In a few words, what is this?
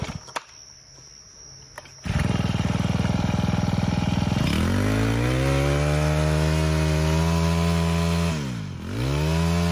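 brush cutter engine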